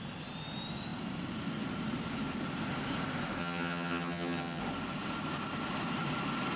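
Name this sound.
helicopter engine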